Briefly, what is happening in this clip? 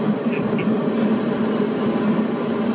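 Diamond DA40 light aircraft's piston engine and propeller running with a loud, steady drone, heard inside the cockpit on final approach to landing.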